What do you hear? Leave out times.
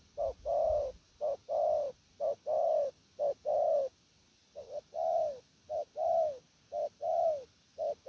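Spotted dove cooing: a long run of short, low coo notes, each falling slightly in pitch, delivered in quick groups with brief pauses.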